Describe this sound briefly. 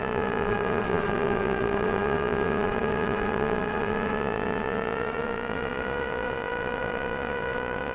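Small brushless motor and 6x3 propeller of a Wing Wing Z-84 flying wing whining steadily in flight, over a constant rush of wind noise.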